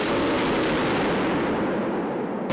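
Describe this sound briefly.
Aerial firework shells bursting one after another, loud sharp bangs each trailing off in a long rolling echo.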